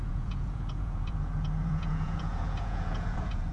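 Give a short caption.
Duramax L5P 6.6-litre V8 turbodiesel in a 2019 Chevrolet pickup, heard from inside the cab while driving, its engine note rising and falling as the truck speeds up and eases off.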